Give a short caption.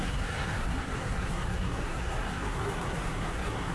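City road traffic: a steady rumble of engines and tyres.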